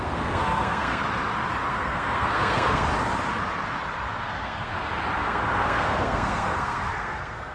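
Road traffic on the lane below: tyre and engine noise of passing cars swelling and fading twice.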